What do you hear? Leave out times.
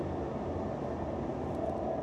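A car stands idling quietly.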